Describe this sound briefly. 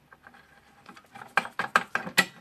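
Small parts clicking and rattling on a cordless circular saw as a flat washer and fitting are put back on by hand.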